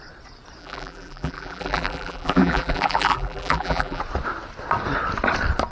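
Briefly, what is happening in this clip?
A person running and pushing through dense forest undergrowth: leaves and branches rustling and snapping, with footfalls and sharp knocks throughout, and short breathy grunts from the runner now and then. A steady insect drone sits underneath.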